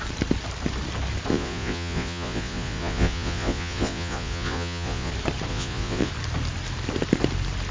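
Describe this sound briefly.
Steady rain falling, an even hiss with many separate drops ticking close by, over a faint low rumble.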